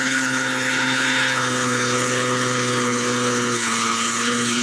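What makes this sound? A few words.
angle grinder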